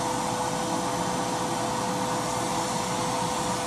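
Wagner Home Decor paint sprayer running: its turbine power unit blows air down the hose to the spray gun with a steady whine over a constant hiss, as paint is sprayed onto a test sheet. It's kind of loud.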